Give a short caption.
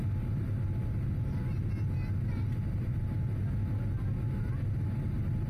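Cabin noise of a Boeing 787-8 Dreamliner climbing after take-off: a loud, steady, low rumble of engines and airflow heard inside the cabin.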